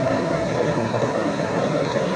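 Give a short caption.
Portable gas camping stove burner running with a steady rushing noise.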